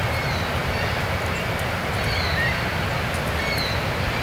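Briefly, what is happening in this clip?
Many short bird calls, repeated throughout, over a steady low rumble.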